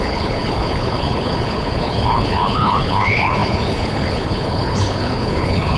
Shuishang Ln., Puli Township - Bird sounds
early morning, Bird sounds
Zoom H2n MS+XY
19 April 2016, 05:26